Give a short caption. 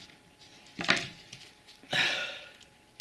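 Clicks, taps and rustles of nitrile-gloved hands squeezing epoxy from a tube into a small plastic cup and stirring it with a wooden stick.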